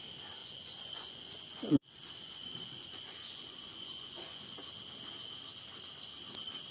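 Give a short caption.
Night insect chorus.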